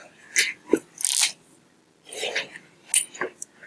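A quiet pause in a classroom, broken by a few faint, scattered rustles and soft clicks, a brief low murmur, and one sharp click about three seconds in.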